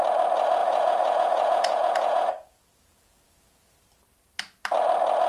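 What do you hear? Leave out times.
Simulated diesel engine sound from the Huina 1580 RC excavator's built-in sound module, played through its small speaker as a steady, tinny drone.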